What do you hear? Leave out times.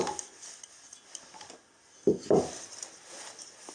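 Hands and a screwdriver working on a small CPU heatsink and fan over a plastic housing: on-and-off scraping and rubbing with many small clicks.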